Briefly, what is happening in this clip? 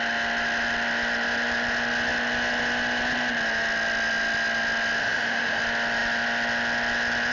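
Formula Renault single-seater's engine heard onboard, held at high revs at full throttle with a steady high pitch.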